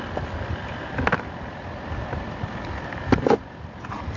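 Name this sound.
tool handling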